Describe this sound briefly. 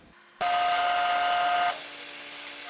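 Milling machine end mill cutting flats into the side of a cast-iron lathe cross slide.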